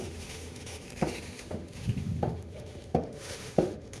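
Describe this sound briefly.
Clear plastic bag caught on a fishing line, crinkling and rustling as hands work it off the hook.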